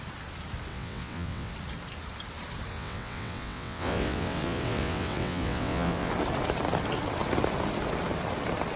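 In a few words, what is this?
rain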